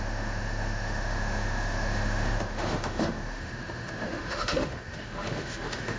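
Off-road vehicle's engine idling, heard from inside the cab as a steady low hum, with a few light rattles.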